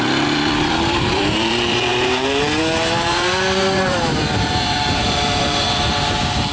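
Nitro glow engine of an RC model plane running at high rev, its pitch climbing steadily as the throttle opens, then dropping back about four seconds in and holding steady.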